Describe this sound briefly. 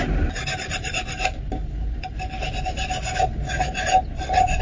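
A steel hand file scraping along the edge of a curved steel chopping blade, sharpening it, in runs of quick back-and-forth strokes broken by short pauses.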